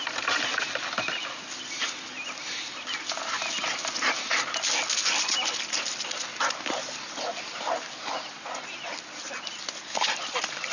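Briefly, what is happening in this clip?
Black Labrador retriever bird dogs making short, repeated vocal sounds, with scattered sharp clicks and knocks.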